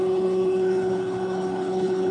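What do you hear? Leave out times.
Ambient drone from the film's soundtrack: a steady hum-like tone over a lower tone that pulses slowly.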